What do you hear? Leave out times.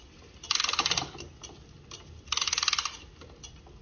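Antique French carriage clock's mainspring being wound with a key.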